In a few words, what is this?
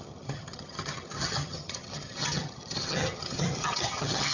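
knife cutting cardboard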